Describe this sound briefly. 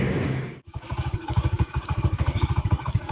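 Road traffic, with motorcycles and other motor vehicles passing.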